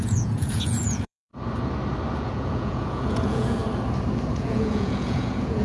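Outdoor traffic noise with a low rumble, cut off abruptly about a second in. Then the steady background noise of a fast-food restaurant's dining room.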